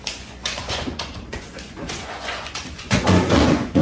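A Belgian Malinois tugging open a refrigerator door and rummaging inside, with light clicks and rattles. A cluster of loud knocks and clatter comes about three seconds in.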